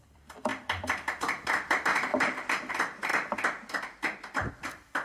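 Hands clapping in applause, about four claps a second, thinning out and fading near the end. There is a low thump about four seconds in.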